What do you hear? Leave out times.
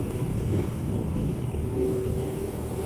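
A Swaraj 843 XM tractor's three-cylinder diesel engine running steadily.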